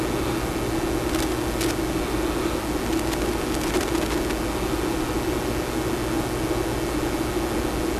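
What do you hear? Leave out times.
Steady low workshop hum.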